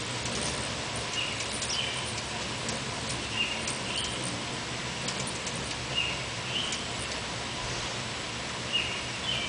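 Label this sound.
hummingbird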